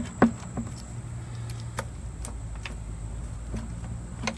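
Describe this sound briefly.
Irregular light clicks and knocks of hand tools and scooter parts being handled during reassembly, over a low steady hum.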